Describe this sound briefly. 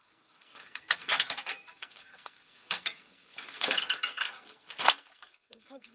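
Steel hand-lever earth-brick press being worked.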